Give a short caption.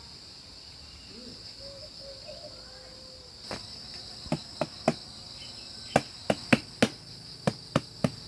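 Insects chirring in a steady high-pitched drone.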